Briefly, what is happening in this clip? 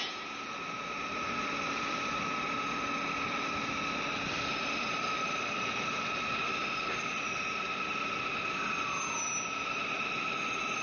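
Bar-to-bar peeling machine running, with a steady whine and a lower hum as a steel bar feeds through its rollers.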